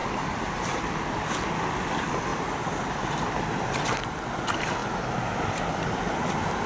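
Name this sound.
waterfall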